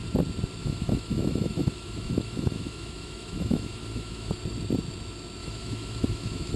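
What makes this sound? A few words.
drone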